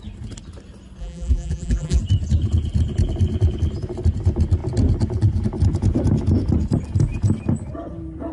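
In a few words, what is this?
scraper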